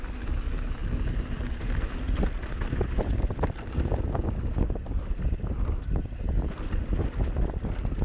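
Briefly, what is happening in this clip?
Mountain bike riding fast down a dirt trail: wind buffeting the microphone over tyre roar and the bike rattling and knocking over rough ground.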